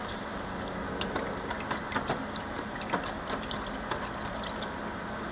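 A hot steel part held down in a jug of water to quench it: the water sizzles and bubbles steadily, with many small irregular clicks.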